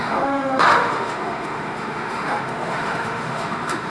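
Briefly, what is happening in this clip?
Icelandic horse's hoofbeats on the dirt footing of an indoor arena.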